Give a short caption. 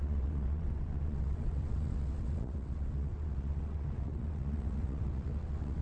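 Wind buffeting the microphone on the deck of a moving ferry: a steady low rumble, with the ship's hum and the rush of the sea beneath it.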